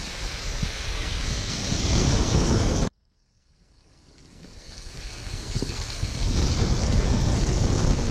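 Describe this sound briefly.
Octopus and yardlong beans sizzling in hot oil in a wok.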